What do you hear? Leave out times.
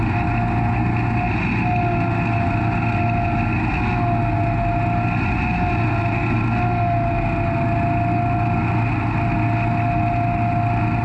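Snapper Pro SS100 36-inch stand-on mower running while cutting grass: a steady engine drone with a high whine over it that dips slightly in pitch a few times.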